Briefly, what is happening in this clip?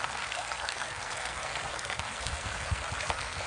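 Aquarium water trickling and bubbling.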